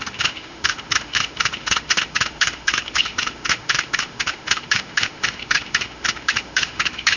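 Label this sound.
tapping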